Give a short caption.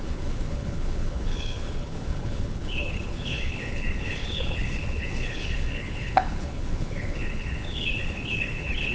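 Wild turkeys calling in several short runs of quick, high yelping notes.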